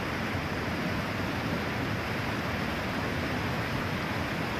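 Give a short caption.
Rushing water of river rapids pouring over boulders: a loud, steady wash of noise.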